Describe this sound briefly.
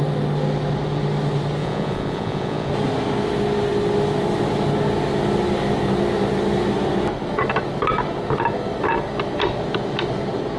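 Sharp knocks and metallic clinks from wood strips being clamped up in steel pipe clamps for an end-grain cutting board glue-up, over a steady low hum.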